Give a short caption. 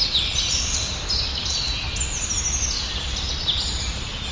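Several woodland songbirds singing at once: a chorus of quick, overlapping high chirps, trills and short whistled sweeps, over a faint low rumble.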